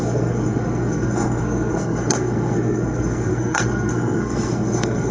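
Two short plastic clicks about a second and a half apart as the HP laptop's bottom access cover is pressed down and snapped into place, over a steady low hum.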